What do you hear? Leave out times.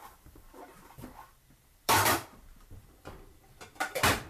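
Dishes being washed and handled, clattering and knocking together in several short bursts with quieter clinks between.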